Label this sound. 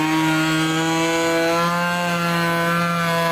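chainsaw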